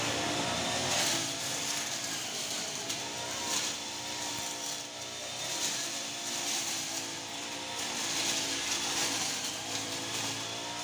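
Petrol brush cutter engine running as it cuts grass, its pitch rising and falling as the throttle is worked.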